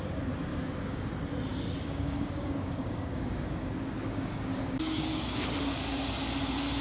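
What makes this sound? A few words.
concrete pump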